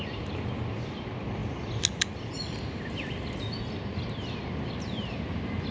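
Outdoor ambience with birds calling: several short whistled notes sliding down in pitch, over a steady low background hum. Two sharp clicks come close together about two seconds in.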